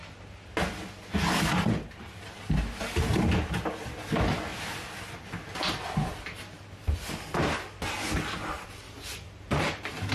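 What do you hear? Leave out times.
Cardboard boxes being handled and moved: irregular thumps and knocks with scraping and rustling of cardboard and their contents.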